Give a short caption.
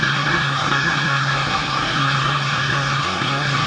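Engine-driven pressure washer running steadily, with the hiss of its high-pressure water spray.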